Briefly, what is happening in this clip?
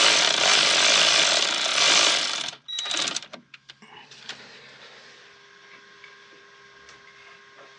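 Impact wrench running on the front brake caliper bolts to undo them.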